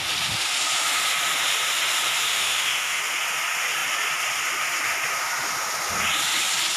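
Heavy rain falling steadily, a dense even hiss, with runoff pouring off the roof edge onto the ground.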